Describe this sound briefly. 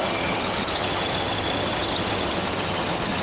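Steady outdoor background hiss, with a few faint, short high-pitched chirps.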